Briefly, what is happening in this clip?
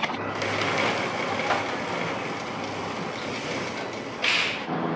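Restaurant kitchen background noise: a steady machine hum under rushing noise with scattered clicks and clatter, the hum changing pitch and character several times.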